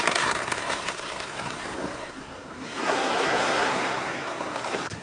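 Surf on a gravelly beach: water washing over the shore with a crackly fizz of small clicks, then a wave swelling in about three seconds in and fading away.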